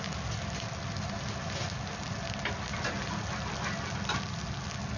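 Mushroom fried rice sizzling in a wok: a steady frying hiss with a few sharp crackles, over a steady low rumble.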